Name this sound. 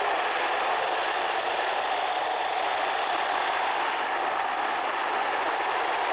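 bicycle riding noise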